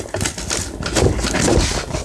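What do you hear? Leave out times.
A cardboard package being handled and opened: irregular crinkling, rustling and clicking.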